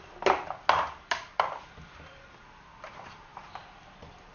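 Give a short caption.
A plastic lunch box being opened and handled on a stone countertop, with scattered clicks and knocks of the lid and box.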